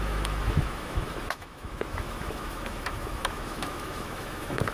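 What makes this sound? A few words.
car, hail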